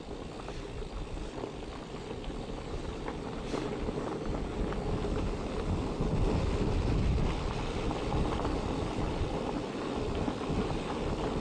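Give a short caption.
Wind buffeting the microphone over the rumble of bike tyres on a rough trail, with many small rattles and knocks from the bike.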